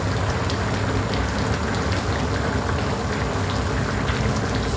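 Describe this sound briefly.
Coconut-milk chicken curry simmering in a steel pan: a steady crackly bubbling with scattered small pops.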